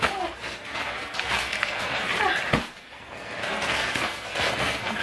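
Clear plastic mattress wrapping crinkling and rustling as a person shifts and crawls across a mattress still partly covered by the sheet. There is one sharp knock a little under three seconds in.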